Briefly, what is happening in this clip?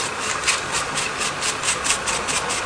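A brush quickly rubbing over crumpled silver metal leaf on a molded piece, brushing off the excess leaf.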